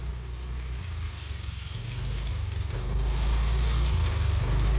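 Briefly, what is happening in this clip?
A motor scooter coming along a dirt track, its low engine hum growing steadily louder as it approaches.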